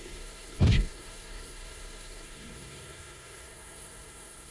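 A single loud, short thump about half a second in, over a steady hiss.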